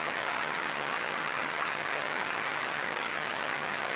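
Applause from a large seated audience: dense, steady clapping.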